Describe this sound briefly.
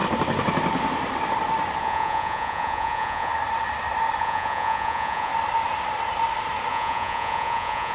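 A train passing close by.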